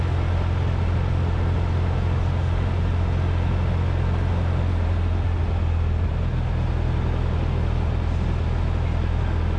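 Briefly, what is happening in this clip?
Steady low rumble of a motor vehicle running at an even speed.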